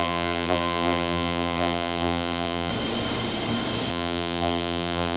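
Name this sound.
train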